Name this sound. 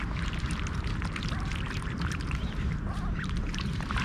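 mallard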